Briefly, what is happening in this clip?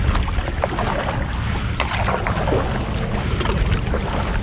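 Wind buffeting the microphone, with small waves lapping and splashing against the hull of an Old Town Penobscot 164 canoe drifting on choppy water.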